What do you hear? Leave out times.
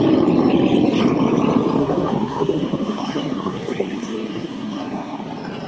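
Handheld gas roofing torch burning with a steady flame, heating peel-and-stick roofing membrane at a curb corner so it melts and seals.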